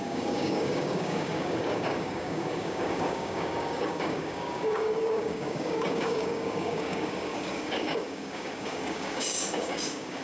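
Electric train running, heard from inside the car: a steady rumble with wheels clicking over rail joints about every two seconds, a held tone for a moment about four and a half seconds in, and a few brief high squeals near the end.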